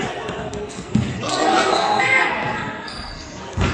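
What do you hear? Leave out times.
Basketball bouncing on a hardwood gym floor during play, with indistinct voices of players and spectators echoing in the large hall.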